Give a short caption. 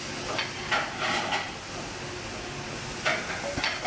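Marinated mutton and its masala gravy sizzling loudly as it is poured into a hot pan of oil, fried onions and curry leaves, a steady frying hiss that starts at once. A metal ladle clinks against the pan a few times.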